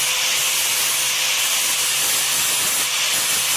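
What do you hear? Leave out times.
Angle grinder grinding stubborn plasma-cut dross off the edge of a thin, rusty sheet-steel cutout, a steady, loud grinding with a constant motor pitch.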